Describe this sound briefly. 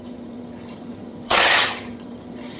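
Solenoid-valve air cannon on 125 PSI shop air firing quarter-inch steel BBs into an LCD monitor.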